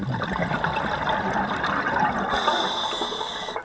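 A scuba diver's exhalation through the regulator: a loud rush of bubbles that starts abruptly and runs for nearly four seconds, with a higher hiss joining for about a second near the end.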